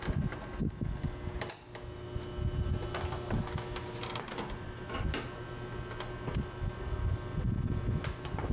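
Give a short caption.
Irregular knocks and clicks from the steel chassis and panels of an amplifier being handled during reassembly, over a steady mechanical hum.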